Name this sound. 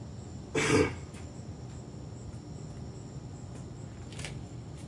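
cough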